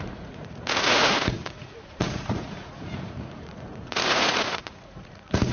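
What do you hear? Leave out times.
Japanese aerial firework shells bursting overhead: about ten sharp bangs, several in close pairs, with short hissing rushes leading into some of them.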